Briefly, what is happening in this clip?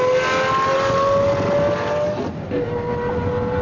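Lamborghini Murciélago LP640 V12 accelerating hard through the gears, heard from a car following close behind over steady road and wind noise. After a few short rising blips.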